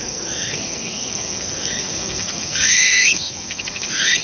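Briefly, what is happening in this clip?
Meimuna opalifera cicada (tsukutsuku-boshi) singing.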